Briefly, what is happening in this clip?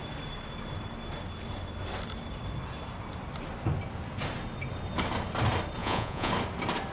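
A vehicle's steady low rumble.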